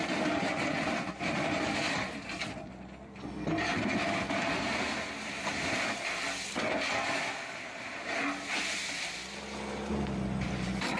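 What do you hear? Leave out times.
Railway track machine's engine and hydraulics running with a steady low hum while a concrete sleeper is dragged through the ballast under the rails.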